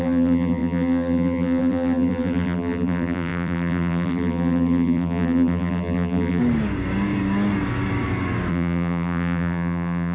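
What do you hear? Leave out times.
Ski-Doo 850 Summit snowmobile's two-stroke twin engine running under changing throttle.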